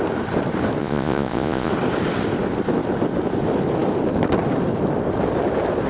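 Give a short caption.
Steady, loud rushing of wind and road noise while riding in a moving vehicle.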